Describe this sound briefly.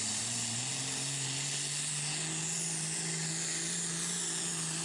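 Diesel engine of a John Deere super farm pulling tractor at full throttle, dragging a weight-transfer sled down the track.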